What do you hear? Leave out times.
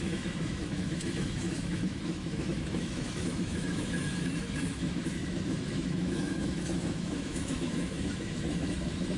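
Loaded CSX coal hopper cars rolling past, their steel wheels running steadily on the rails, with scattered clicks later on.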